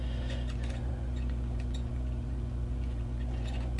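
A few light clicks and ticks of small laser-cut model parts being handled and fitted together against a work board, over a steady low electrical hum.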